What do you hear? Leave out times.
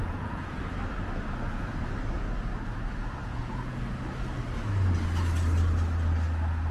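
Road traffic passing on a city street.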